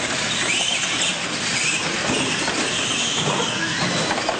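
Electric drive motors of radio-controlled monster trucks whining, the pitch rising and falling as the trucks accelerate and race.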